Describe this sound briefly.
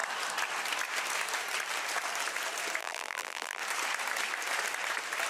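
Audience applauding: dense, steady clapping from a room full of people, with a few voices mixed in.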